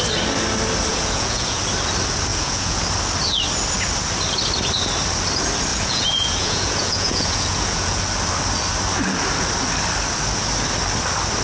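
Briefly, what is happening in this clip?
Outdoor ambience: a steady low rumble and a faint steady high hiss.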